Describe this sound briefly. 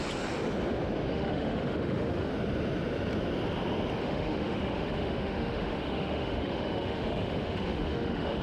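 Ocean surf breaking and washing up a sandy beach close by, with wind buffeting the microphone.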